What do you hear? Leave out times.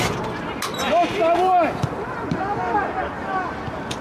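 Footballers shouting to each other on an outdoor pitch, with a few sharp thuds of the ball being kicked.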